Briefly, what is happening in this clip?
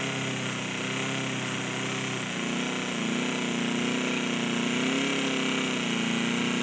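Farm tractor's diesel engine running with a clattering beat.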